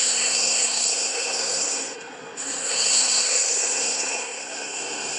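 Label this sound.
wood lathe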